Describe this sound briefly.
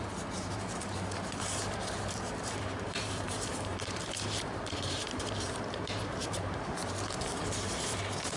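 Origami paper being folded and creased by hand.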